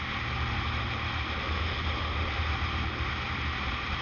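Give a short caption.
Ducati 900SS's 90-degree L-twin engine running under ride, heavily covered by wind rushing over the camera's microphone.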